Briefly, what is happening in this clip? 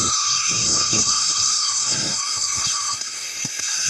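Electric angle grinder running at full speed with its disc grinding down a weld bead on a steel chassis rail: a steady high whine over a continuous scratchy rasp of the disc on the metal.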